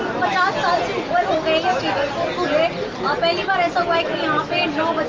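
Several people talking over one another: steady background chatter of voices with no single clear speaker.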